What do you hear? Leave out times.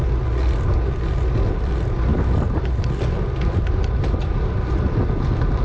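Steady wind rush buffeting the microphone of a camera riding on a moving bicycle, with a low rumble and a steady hum underneath.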